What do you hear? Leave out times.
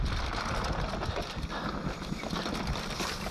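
Mountain bike descending a rough dirt trail at speed: a continuous rush of tyre noise over dirt and stones, wind on the microphone, and frequent sharp rattles and knocks from the bike over bumps.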